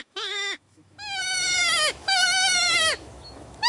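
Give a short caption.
Predator call luring a fox.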